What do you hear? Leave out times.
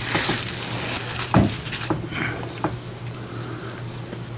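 Bubble-wrap sleeve crinkling and rustling as a Blu-ray case is slid out of it, with a few light clicks of the plastic case being handled.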